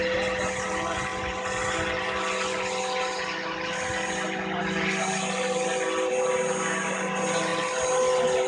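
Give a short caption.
Scale RC Eurocopter EC145 model helicopter flying.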